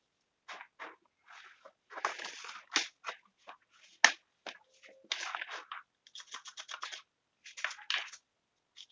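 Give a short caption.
Kitchen knife chopping an elephant foot yam flower into small pieces: clusters of short, crisp cutting strokes.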